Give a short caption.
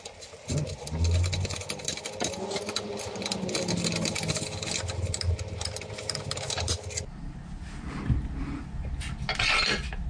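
Metal hand tools and engine parts clinking and knocking during work on an outboard motor, in scattered irregular clicks.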